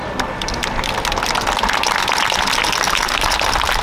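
Applause: a dense, irregular patter of many hand claps that swells about a second in and stays strong.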